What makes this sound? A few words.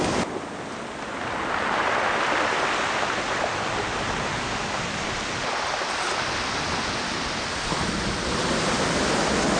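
waves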